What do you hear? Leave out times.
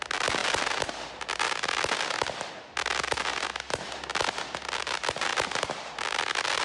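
Professional fireworks display.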